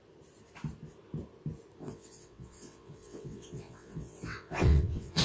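Marker writing on a whiteboard: faint scratchy strokes and small taps as words are written, then two louder sharp knocks near the end.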